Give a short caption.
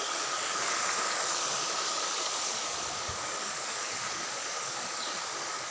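Steady rushing of a shallow rocky stream running over and between stones, with a thin steady high tone through it.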